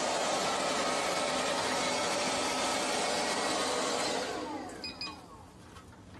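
Robot vacuum cleaner running with a steady whirring hiss. About four seconds in its motor winds down with a falling whine, and the sound drops away.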